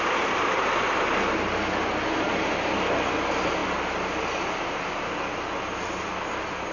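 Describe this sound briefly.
Kyoto Tango Railway 'Akamatsu' diesel railcar pulling into a station platform: steady engine and wheel noise.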